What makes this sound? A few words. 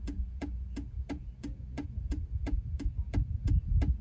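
hazard flasher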